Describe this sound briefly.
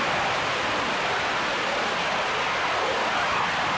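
BLK3 rocket engine firing on a tethered hold-down test.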